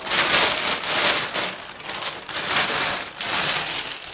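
Thin plastic shopping bag rustling and crinkling as it is handled and pulled away, in three or four rustling surges.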